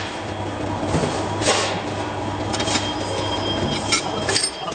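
Machine-shop noise around a lathe: a steady machine hum with several short, harsh metallic noises spread through it.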